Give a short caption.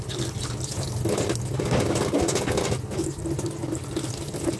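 Water running and splashing in a stainless steel kitchen sink as fish are rinsed by hand, with a few sharp knocks against the metal.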